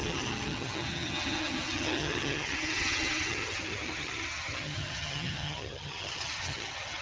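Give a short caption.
Heavy rain pouring steadily, a dense even hiss.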